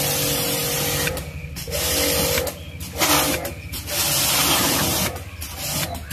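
Pressure washer jet hissing against a scooter's plastic body panels, with the machine's motor humming under it. From about one and a half seconds in, the spray cuts out and starts again several times.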